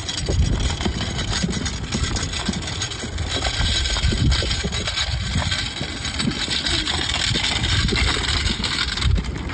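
A two-rider kick scooter rolling over an asphalt path, its small wheels giving a rattling hiss, with scattered low thumps.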